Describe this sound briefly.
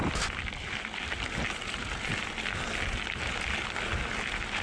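Mountain bike tyres rolling and crunching over a dirt forest trail on a slow climb, with a steady crackle of grit and small knocks and rattles from the bike.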